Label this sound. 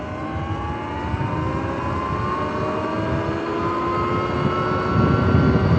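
electric motorcycle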